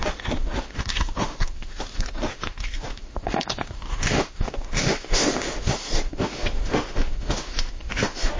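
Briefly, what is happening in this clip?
Biting and chewing soft, round golden sandwich cakes: a dense, irregular run of short mouth clicks and crackles picked up close to the microphone.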